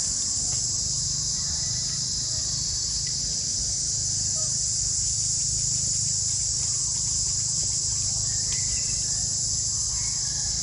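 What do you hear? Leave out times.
Steady, high-pitched chorus of insects droning without a break.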